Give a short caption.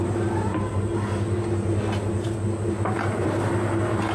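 A few light knocks and taps as hands work a lump of soft dough on a wooden cutting board, pinching off small pieces, over a steady low hum. The taps are irregular, about six of them.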